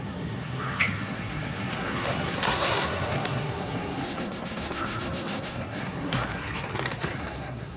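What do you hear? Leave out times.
Outdoor ambience around stray cats eating dry food from a tray.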